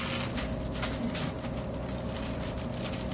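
Cardboard rustling and scraping as a taped cardboard cover is peeled back and handled, most of it in the first second and a half, over a steady background hum and low rumble.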